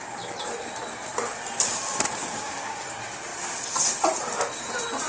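Chickens, hens with chicks, giving scattered short clucks and peeps over a faint steady background hiss.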